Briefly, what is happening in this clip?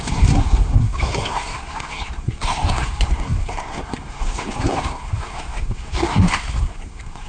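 Shallow muddy water sloshing and splashing as hands and legs churn through the flooded mud, with irregular wet squelches and trickles.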